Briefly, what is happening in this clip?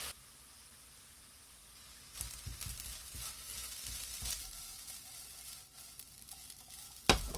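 Spam and egg fried rice frying in a nonstick pan.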